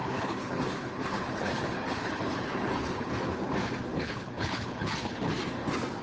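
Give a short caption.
Tank cars of a freight train rolling past close by: a loud, steady rumble of steel wheels on rail.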